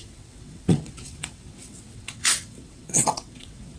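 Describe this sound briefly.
A handful of separate sharp plastic clicks and taps as a clear plastic cup is set on a wooden table and a plastic shampoo bottle with a snap cap is handled over it.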